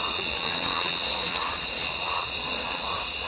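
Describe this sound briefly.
Rainforest insect chorus at the water's edge: a dense, steady, high-pitched shrill drone.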